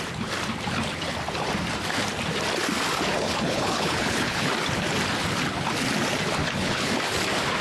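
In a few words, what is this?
wind and water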